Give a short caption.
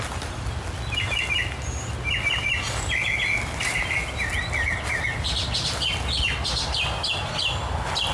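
A songbird singing in quick runs of repeated chirping notes, phrase after phrase, over a faint low rumble.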